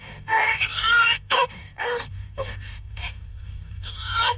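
Newborn baby crying in wavering, pitched cries: a long cry about a second in, a few short ones after it, and another strong cry near the end.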